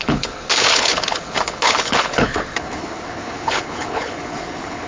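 Takeout items being handled on a wooden table: scattered clicks and knocks of a juice bottle and a styrofoam food box, with a short rustle about a second in.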